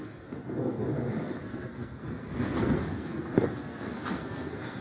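Strong wind buffeting the microphone while seawater breaks over and sweeps across the deck of an ocean-racing yacht in heavy seas. The sound comes in surges, the loudest about half a second in and about two and a half seconds in, with a few sharp knocks of water and spray.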